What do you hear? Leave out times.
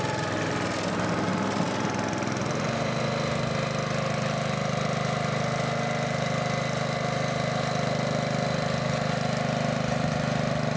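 Small engine of a BLOTTER water-removal machine running steadily.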